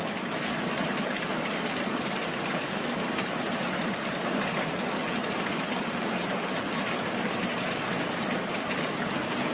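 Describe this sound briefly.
A steady, even hiss like rain, unchanging throughout.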